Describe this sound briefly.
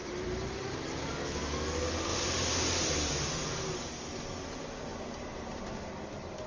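Volvo Olympian bus running, heard from inside the passenger saloon.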